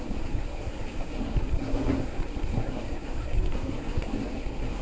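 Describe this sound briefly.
Meitetsu 6000 series electric train running at speed: a steady low rumble and motor-gear hum.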